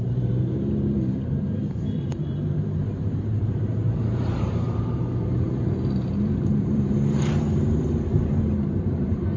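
Tata Indigo Manza driving, heard from inside the cabin: the engine runs steadily with its pitch shifting a little, under constant road rumble, with two brief rushes of noise about halfway through and near the end.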